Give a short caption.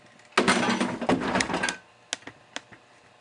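Handling noise at a workbench: scattered light clicks and knocks.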